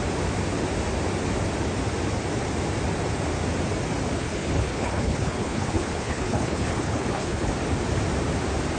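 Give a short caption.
Whitewater mountain creek rushing and cascading over boulders and logs: a steady, loud rush of water.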